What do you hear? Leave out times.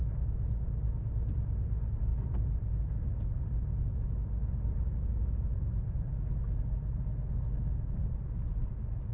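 A heavy vehicle's engine and road noise drone steadily, heard from inside the cab.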